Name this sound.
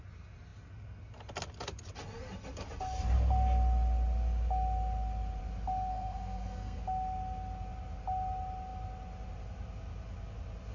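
pickup truck engine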